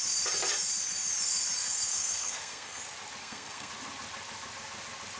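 Brinjal and rice curry bubbling and sizzling in a nonstick pan as it is stirred with a wooden spatula. The sizzle rises to a louder high hiss from about half a second to two seconds in, with a short scrape of the spatula around one second.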